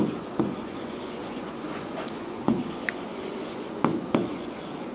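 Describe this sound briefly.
A marker pen writing on a board: faint, irregularly spaced short strokes and taps of the tip on the surface.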